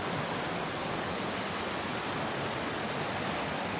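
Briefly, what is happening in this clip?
Shallow rocky river flowing over and around stones: a steady rushing of water.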